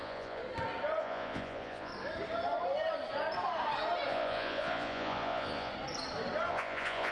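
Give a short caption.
Basketball bouncing on a hardwood gym floor, with the voices of players and spectators echoing through a large hall.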